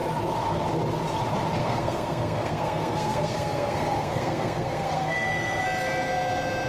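Cabin sound of a Kawasaki-CRRC Sifang C151C MRT train running: the IGBT-VVVF traction inverter and motors whine in a slowly falling pitch as the train slows, over a steady wheel-on-rail rumble. About three quarters of the way in, higher steady tones join the whine.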